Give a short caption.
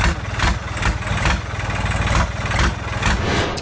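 Tractor engine running with a regular beat.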